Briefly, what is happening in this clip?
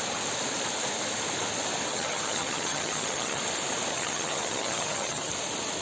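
Shallow rocky mountain stream running over stones in small cascades: a steady, even rush of splashing water.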